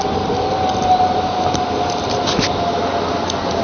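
Light metallic clicks and scrapes of a screwdriver working the screw on the sheet-metal terminal cover plate of a swamp cooler motor. A steady thin whine sounds underneath.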